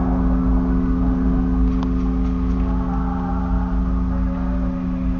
fish truck at 1:00, Draguc Istria
the fish truck comes to Draguc, a small Istrian hilltown